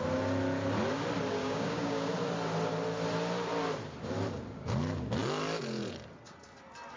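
Mud-bog truck engine revving hard at full throttle as the truck drives through the dirt pit. Its pitch holds high, then dips and climbs again several times before the sound drops away near the end.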